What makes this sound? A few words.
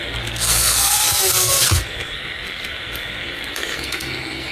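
electric motor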